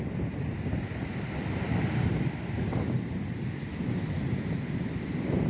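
Strong wind buffeting the microphone over the rush of heavy surf breaking on the shore. It cuts off suddenly near the end.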